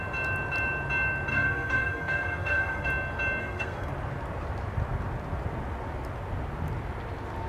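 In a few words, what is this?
crossing bell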